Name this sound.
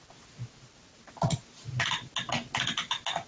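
computer clicks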